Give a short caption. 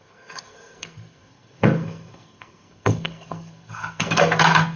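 Sheet-metal cover of a switch-mode power supply being lifted off and handled: a faint scrape.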